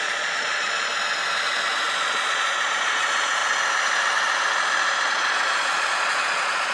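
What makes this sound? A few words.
diesel locomotive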